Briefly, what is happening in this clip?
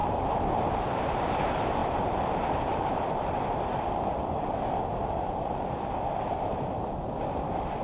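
Dog sled gliding fast over packed snow: a steady rushing hiss from the runners on the snow, mixed with wind on the microphone.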